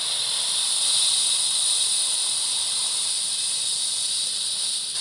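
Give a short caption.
Breadcrumb-coated mutton chops frying in hot oil.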